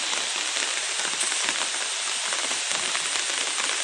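Steady rain falling on leaves, a constant hiss with fine ticks.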